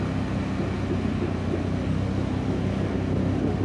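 Argo 8x8 amphibious vehicle's engine running steadily under load as it drives through river water, with the wheels churning up a constant splashing rush of spray.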